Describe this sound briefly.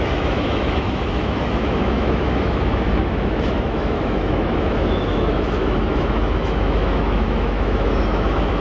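Steady, loud din of a busy railway station concourse, a constant noisy hum with a strong low rumble and a few faint ticks.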